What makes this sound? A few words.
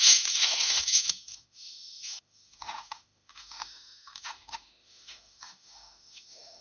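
wrapping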